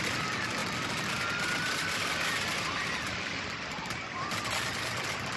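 Fireworks display: a continuous, loud barrage of aerial shells bursting, with dense crackling and bangs overlapping with no pause.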